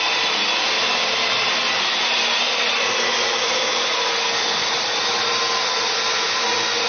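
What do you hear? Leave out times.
Parrot AR.Drone quadcopter's four electric motors and propellers running steadily in flight: a dense, high whine with several steady tones.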